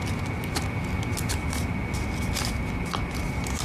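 A folded US dollar bill crackling faintly under the fingers as its creases are pressed and held, with a handful of small, sharp crackles scattered through.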